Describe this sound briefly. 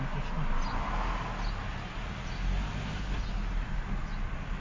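A car driving along a road, heard from inside the cabin: a steady low rumble of engine and tyre noise.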